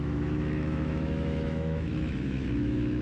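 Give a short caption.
Pitbike engine running under throttle, heard from on the bike. The revs climb, drop back and climb again several times as the bike rides along.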